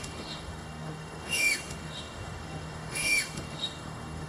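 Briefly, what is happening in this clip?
Toyota Hilux windshield wipers sweeping.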